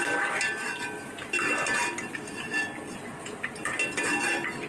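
Stainless steel mesh strainer knocking and scraping against a cooking pot while scooping fried potato strips out of oil, giving a series of ringing metallic clinks in clusters near the start, about one and a half seconds in, and around four seconds in.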